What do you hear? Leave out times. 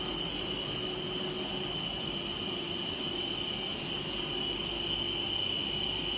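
HDPE corrugated pipe extrusion line machinery running.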